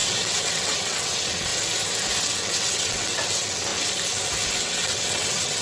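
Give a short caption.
Sliced shiitake mushrooms and onions sizzling as they fry in a stainless steel wok.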